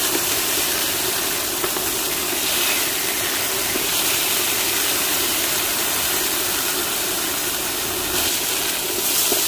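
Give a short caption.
Chicken breasts frying in hot oil in a nonstick frying pan, a steady sizzle.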